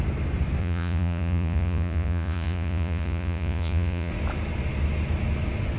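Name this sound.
engine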